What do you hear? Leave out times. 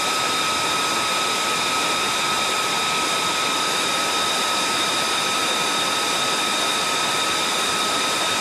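An F-35A's Pratt & Whitney F135 turbofan running at idle during a hot-pit refuelling: a steady rushing roar.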